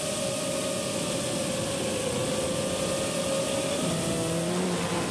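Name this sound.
quadcopter drone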